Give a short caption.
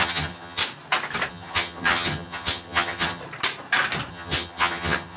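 Wooden handloom being worked in steady rhythm.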